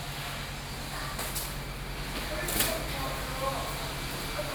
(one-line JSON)
{"title": "Gongkou St., Banqiao Dist. - Walking in a small alley", "date": "2012-06-17 07:33:00", "description": "Walking in a small alley\nBinaural recordings\nZoom H4n + Soundman OKM II", "latitude": "25.01", "longitude": "121.46", "altitude": "18", "timezone": "Asia/Taipei"}